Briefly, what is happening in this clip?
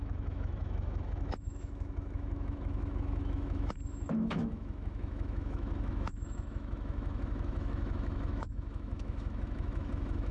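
Tractor engine idling steadily, with a few sharp knocks over it.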